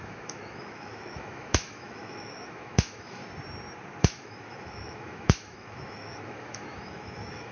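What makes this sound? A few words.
fence energizer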